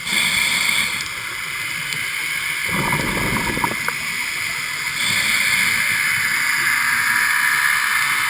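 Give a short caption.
Scuba diver breathing through a regulator.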